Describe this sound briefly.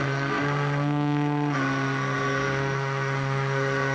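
HobbyKing TL2000 radio-controlled float plane's electric motor and propeller heard from onboard.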